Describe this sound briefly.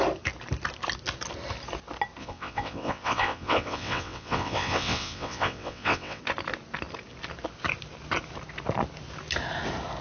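Close-miked eating sounds: a person chewing and swallowing spoonfuls of creamy rosé tteokbokki sauce, with many small clicks of a spoon against a glass bowl.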